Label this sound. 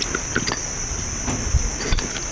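angle grinder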